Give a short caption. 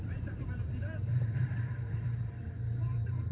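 Steady low engine and road rumble inside the cabin of a moving bus, with a few faint rattles and clicks.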